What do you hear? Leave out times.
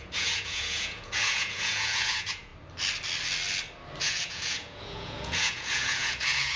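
Small DC motor and plastic gear reducer of a homemade RC car whirring with a gritty, rasping sound as the car drives. It runs in short bursts that start and stop again and again.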